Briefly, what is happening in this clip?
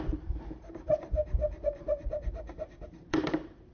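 Handling noise at the camera: clothing and an arm rubbing and bumping against the microphone, with deep thumps, two sharp knocks and a quick run of light ticks between them.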